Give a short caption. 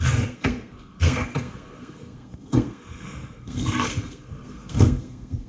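Hands working zip ties and small fittings at the pump opening of a fuel cell's top plate: irregular clicks, taps and scrapes.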